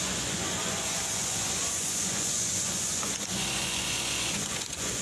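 Steady noisy hum of a sewing workroom. About three and a half seconds in, a JUKI DDL-8100B-7 single-needle lockstitch machine runs for about a second, stitching a pocket edge through its folder attachment.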